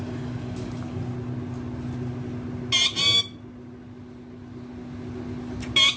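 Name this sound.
parrot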